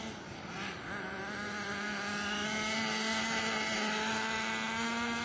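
Smartech 10342 nitro RC off-road car's small two-stroke glow engine running with a steady buzzing note, growing louder about one and a half seconds in.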